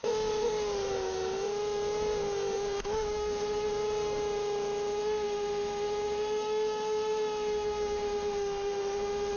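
Small FPV quadcopter's electric motors and propellers whining, a steady high-pitched hum with several pitches at once. It is faint at first, then comes in loud suddenly about half a second in. The pitch dips and wobbles briefly before holding steady.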